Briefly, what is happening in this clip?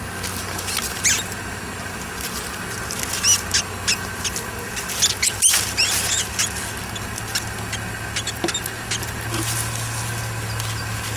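Mouse, caught by a cat, squeaking: a few short, high squeaks.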